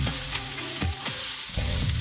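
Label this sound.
frying meat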